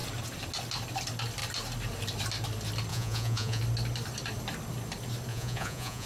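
Wooden chopsticks stirring in a ceramic bowl, clicking against its sides in quick, irregular taps.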